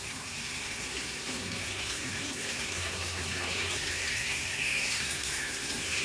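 Water running steadily from an outdoor tap and splashing over large taro leaves as they are rinsed by hand.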